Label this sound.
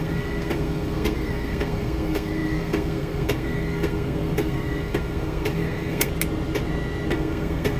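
ticking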